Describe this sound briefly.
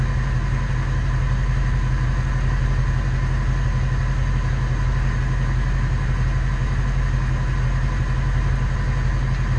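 Bucket truck's engine idling steadily, with an even low drone and a constant hum that does not change pitch or level.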